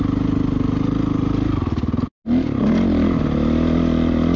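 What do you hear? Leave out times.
A 2008 Honda CRF450R dirt bike's single-cylinder four-stroke engine running under load on a snowy trail, its note rising and falling with the throttle.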